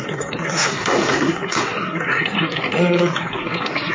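Thick chicken curry bubbling and sizzling in a kadai, cooked down until the oil has separated from the masala. A few sharp clicks come about a second in.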